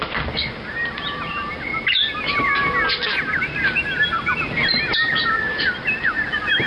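Budgerigar warbling: a continuous chatter of quick chirps and squeaky twitters, with a few sharp clicks mixed in.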